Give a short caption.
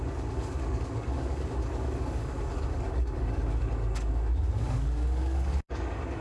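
Dresser 560 wheel loader's big International diesel engine running steadily, heard from the operator's seat.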